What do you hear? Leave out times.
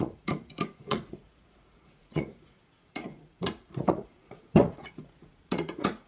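Steel jaw-type gear puller jangling and clinking as it is handled and fitted over a small electric motor's rotor shaft.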